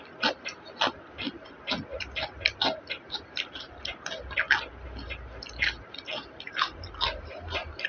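A person chewing crisp fried onion pakoda with the mouth closed, close to a clip-on microphone: a run of sharp crunches about twice a second, with a low rumble twice in the middle.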